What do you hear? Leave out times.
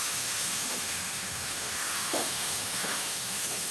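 Raw banana pieces and wet spice masala sizzling and hissing in a hot kadhai just after a splash of water, with a spatula stirring and scraping the pan a handful of times.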